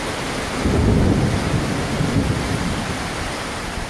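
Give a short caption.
Thunder over steady rain.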